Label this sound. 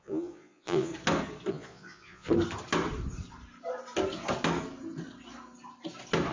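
puzzle cubes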